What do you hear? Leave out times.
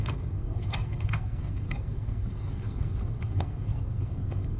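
Giant panda chewing and biting food, with irregular crisp crunches throughout.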